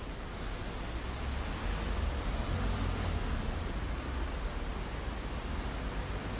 Trieste 1st of the year 2022: soundwalk
Saturday January 1st, 2022, walking in the centre town, on the pier, in and around Piazza Unità d'Italia.
Start at 2:15 p.m. end at 3:27 p.m. duration of recording 1h'12’21”
The entire path is associated with a synchronized GPS track recorded in the (kmz, kml, gpx) files downloadable here: